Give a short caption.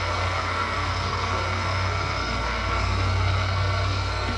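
Heat gun blowing steadily, a fan whine over the rush of hot air, as it heats the window tint film.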